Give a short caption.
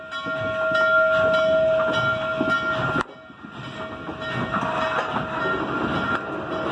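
Norfolk & Western 611, a J-class 4-8-4 steam locomotive, at work.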